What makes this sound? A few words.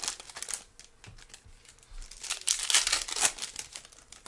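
card pack wrapper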